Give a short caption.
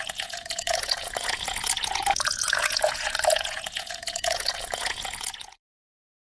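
Water splashing and dripping, with a busy hiss and short bubbly plinks.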